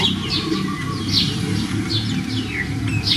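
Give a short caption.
Small birds chirping, with short high chirps coming again and again.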